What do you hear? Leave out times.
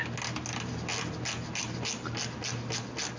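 Hand ratchet with a 10 mm socket clicking as it backs out the metal fasteners holding a plastic splash guard.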